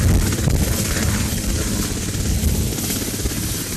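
Sikorsky VH-3D Sea King helicopter lifting off, its rotor chop and turbine noise in a heavy steady rumble that eases a little near the end as it climbs away.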